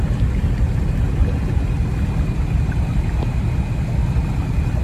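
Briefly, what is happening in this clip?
Floodwater pouring into a pond's overflow drain under a wire-cage grate: a steady rushing noise with a deep rumble.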